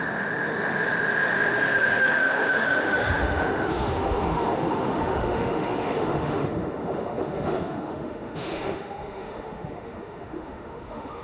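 An R62A subway train pulls into the station. Its wheels squeal steadily at first, and the squeal fades out about three and a half seconds in. The cars rumble and clatter past, with two short hisses, and the sound dies down toward the end as the train slows.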